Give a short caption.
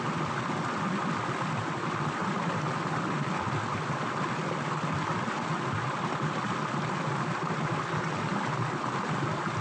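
Rocky stream flowing steadily over a small cascade between boulders and splashing into a pool, with an even, unbroken rush of water.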